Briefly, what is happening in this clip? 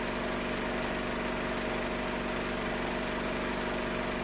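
Steady mechanical hum of a film projector running, with no change in level as the streetcar passes on screen; the 1956 home movie footage carries no sound of its own.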